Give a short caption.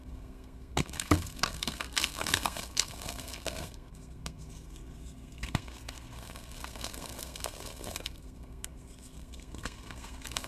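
Hands crushing dyed gym chalk slices topped with glitter.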